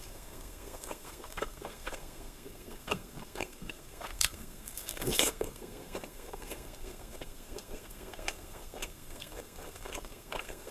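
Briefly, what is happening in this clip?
Close-miked biting and chewing of a large grilled tteok-galbi, a Korean minced-beef patty, eaten by hand: many short, wet clicks of mouth and meat throughout.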